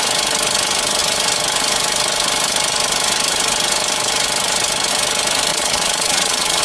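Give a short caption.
Film projector running: a steady mechanical whirr without a break.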